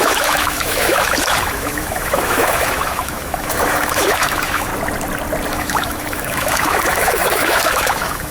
Berville-sur-Mer, France - Risle river
Sound of the Risle river, on a beach just near the Seine river. We could believe we are at the sea.